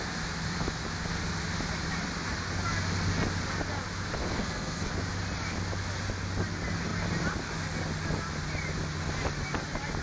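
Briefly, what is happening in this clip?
Motorboat engine running steadily at speed, with rushing water from the wake and wind buffeting the microphone.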